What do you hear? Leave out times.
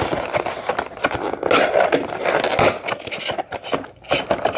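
Cardboard box and clear plastic packaging tray of a diecast model airliner being opened and handled.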